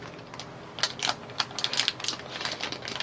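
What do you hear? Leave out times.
Snack packaging crinkling and clicking as the snacks are pushed back into their package.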